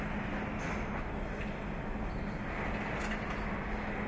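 Car assembly line running: a steady din of machinery with a constant low hum, and a couple of faint knocks from parts being handled.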